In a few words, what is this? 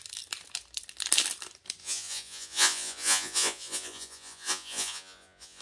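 foil wrapper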